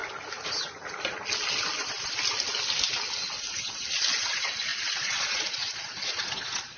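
Hot water poured from a steel pot into a large aluminium pot of browned beef pieces, a steady gush of liquid that runs for about seven seconds and then fades out.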